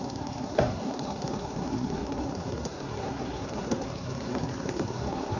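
Sharp Aqua Magic twin-tub washing machine's spin motor running with a steady hum, spinning the spin drum: the spin is working again after the lid switch and timer were sprayed with cleaner. One sharp knock about half a second in.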